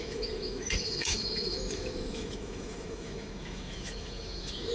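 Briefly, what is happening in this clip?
Pressed-metal parts of a tin toy cash register being handled, giving a few sharp clicks and taps. Birds sing faintly in the background.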